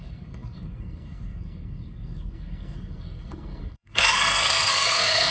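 Small electric motor of a toy RC truck, whirring loudly as it drives for about two seconds, starting about three and a half seconds in and cutting off abruptly. Before it there is only a faint low background with a few small high chirps.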